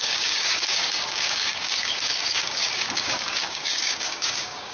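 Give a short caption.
Crinkling and rustling as small parts are handled.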